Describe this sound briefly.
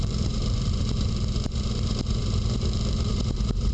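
Inflatable hovercraft's engine and lift/thrust fan running steadily while it glides over snow.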